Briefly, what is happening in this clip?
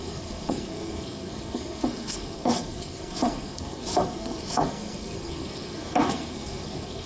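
Knife chopping food on a cutting board.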